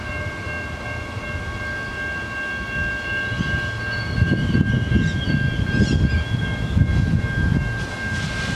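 Adelaide Metro 4000 class electric train approaching slowly, with a steady high whine. A low rumble builds from about three and a half seconds in as it draws nearer.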